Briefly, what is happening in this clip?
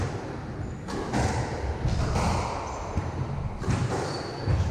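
Squash rally.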